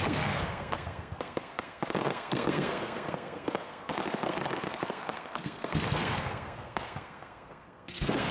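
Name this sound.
fireworks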